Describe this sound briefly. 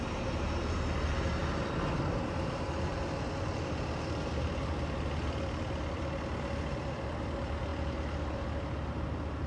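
Road traffic heard from above.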